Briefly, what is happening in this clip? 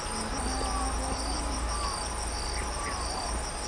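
Rural field ambience of insects trilling in steady high tones.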